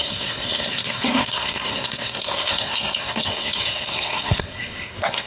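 Hot oil sizzling and crackling in a wok as gram-flour-battered chops on bamboo sticks deep-fry. The sizzle drops off sharply nearly four and a half seconds in, leaving only a few faint crackles.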